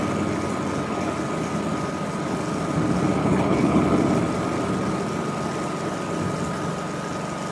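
Engines of tracked assault guns running on the move, a steady rumble that swells about two and a half to three and a half seconds in. It sits on an old optical film soundtrack, with hiss and a constant high-pitched whine.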